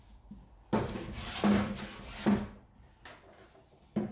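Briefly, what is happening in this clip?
Small hand plane shaving the edges of a wooden cabinet carcass.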